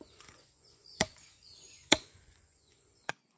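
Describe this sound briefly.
Short-handled curved adze chopping into the hollow of a log, carving out a wooden mortar: a series of sharp chops into wood.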